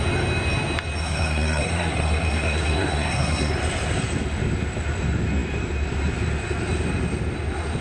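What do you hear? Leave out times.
Trains passing close at speed: a steady, loud rumble of wheels and locomotive as a WDP4 diesel goes by.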